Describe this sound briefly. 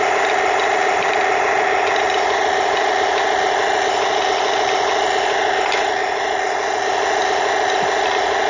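Remote-control model tank's built-in sound unit playing a simulated tank engine idling through its small speaker: a steady, even drone. A few faint clicks come as pellets are dropped into the turret.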